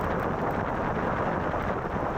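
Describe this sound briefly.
Steady wind rush buffeting the microphone of a camera held up by a rider on a moving motorcycle, blended with the motorcycle's riding noise.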